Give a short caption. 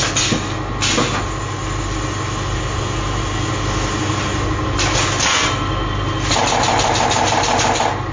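Automatic pouch packaging machine running: a steady motor hum.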